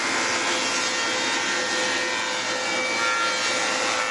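Weinig Unimat 23 four-sided planer running with its cutter heads spinning, planing a wet board: a loud, steady machine noise with a constant tone in it.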